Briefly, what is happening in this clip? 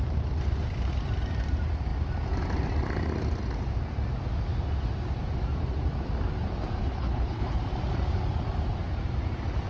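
Steady low rumble of street traffic, a continuous engine drone with no breaks.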